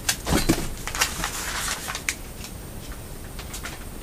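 Off-screen handling sounds: scattered light rustles and clicks, with one louder soft thump about half a second in.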